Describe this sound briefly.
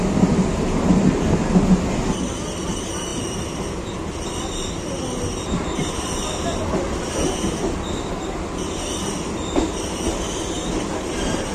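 Suburban local train running with a loud, uneven rumble from its wheels.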